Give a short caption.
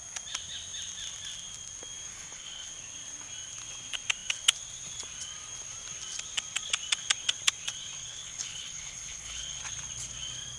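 A steady chorus of insects such as crickets or cicadas.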